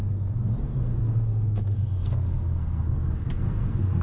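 Skoda Yeti's turbocharged 1.8 petrol four-cylinder, stage 1 tuned, heard from inside the cabin while driving: a steady low engine drone with road noise, and a few light clicks.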